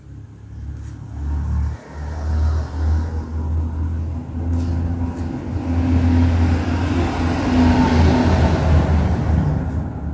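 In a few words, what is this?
vehicle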